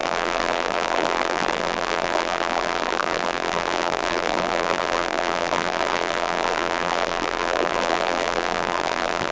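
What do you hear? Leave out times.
White water of a rocky river: shallow rapids rushing over stones in a steady, dense rush.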